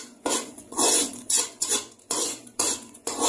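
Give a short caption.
Metal spoon scraping and stirring dry-toasted crumbs in a dry aluminium wok.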